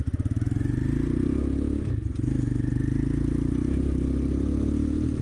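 X-PRO 125cc motorcycle engine pulling away from low revs, its note climbing and then running steadily, with brief dips about two seconds in and near the end as the throttle is rolled off for gear changes. The cheap bike vibrates a lot and makes odd noises the rider keeps hearing but cannot yet place.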